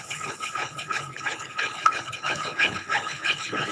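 A spoon stirring and scraping wet masala gravy around a metal pan in quick repeated strokes, with one sharp click about two seconds in.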